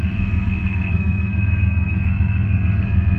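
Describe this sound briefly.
Approaching freight train led by Norfolk Southern diesel locomotives: a steady low engine rumble that grows louder as the train nears.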